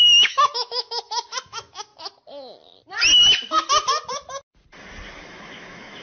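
High-pitched human laughter in two hysterical bouts, each starting with a shrill squeal and breaking into rapid ha-ha pulses. About five seconds in it stops, and a steady hiss of outdoor background noise follows.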